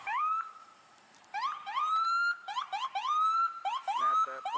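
Emergency vehicle siren whooping: repeated rising sweeps, some quick and some drawn out and held at the top, with a short lull about half a second in.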